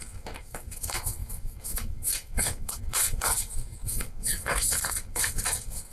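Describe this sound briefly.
A deck of oracle cards being hand-shuffled: quick runs of cards slapping and rustling against each other, in bursts with short pauses between.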